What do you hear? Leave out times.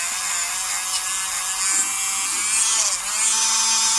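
Electric manicure nail drill running steadily with a pink cone-shaped bit against the nail at the cuticle, a faint high whine that dips briefly in pitch a few times as the bit is pressed on, with a light grinding hiss.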